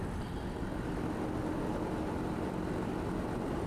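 Brixton Rayburn 125 single-cylinder motorcycle running at a steady cruise, mixed with wind rushing over the helmet microphone through the partly opened visor.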